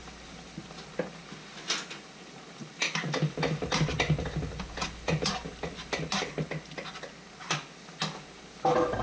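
Metal spoon stirring minced pork simmering in sauce in a stone-coated nonstick pan, with many quick clicks and scrapes of the spoon against the pan, over a low sizzle. The hiss of sizzling grows louder near the end.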